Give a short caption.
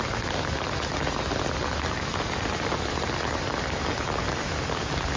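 Steady rain falling on foliage and wet paved paths: an even hiss of rain with many individual drops ticking close by.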